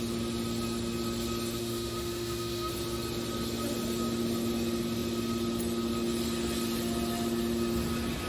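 Hydraulic metal baler's power unit running steadily: an even machine hum with a constant whine, the lower tone fading just before the end.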